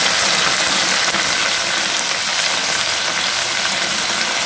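Stir-fried baby squid in sauce sizzling in a frying pan over the heat: a steady hiss with fine crackles.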